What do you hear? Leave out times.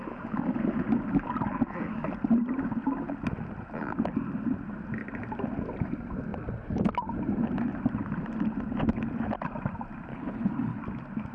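Underwater rushing and gurgling water noise as the camera moves through the sea, with scattered sharp clicks and knocks.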